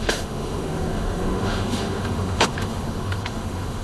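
A car driving at low city speed and picking up pace, heard from inside the cabin: a steady low engine and road rumble, with a few sharp clicks.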